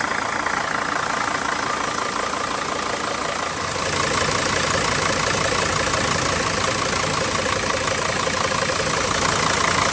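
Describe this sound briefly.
Mercedes T1N Sprinter diesel engine idling with the air conditioning compressor engaged, heard with the hood open.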